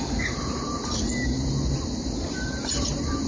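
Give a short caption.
Rainbow lorikeets calling while they feed.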